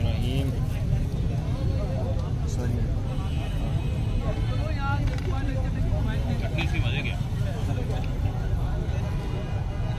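People's voices talking in the background over a steady low rumble, with no single voice standing out.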